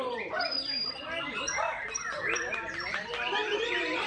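White-rumped shama (murai batu) singing: a run of short, sharp whistled notes, some repeated in quick succession, over the chatter of a crowd of people.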